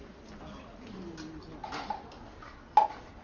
shrine visitors throwing coins, ringing a bell and splashing a holly statue with water.